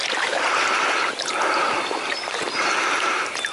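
Shallow river water sloshing and gurgling around a wader's legs, swelling and easing about once a second.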